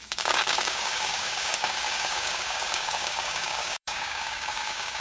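Curry leaves and whole spices sizzling in hot oil in an earthenware pot, the sizzle starting loud as the leaves hit the oil about a third of a second in and running steadily. It cuts out for an instant about four seconds in.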